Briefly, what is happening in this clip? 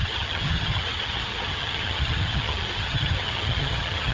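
Shallow stream running over stones, a steady rushing babble, with irregular low rumbles and thumps throughout.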